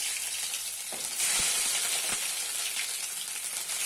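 Chopped onion sizzling in hot oil in a kadai: a loud, steady frying hiss that swells again a little after a second in.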